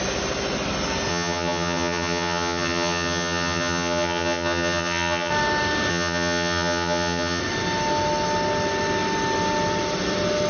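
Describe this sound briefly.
Four-spindle CNC wood router running and cutting grooves into a wood panel: a steady loud cutting noise with the spindle's whining tones, some of which fade in and out as the cutter travels.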